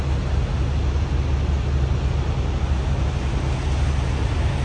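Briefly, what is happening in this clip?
Norfolk Southern diesel locomotive's engine running at a distance: a steady low rumble.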